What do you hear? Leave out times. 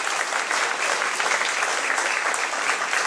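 Audience applauding.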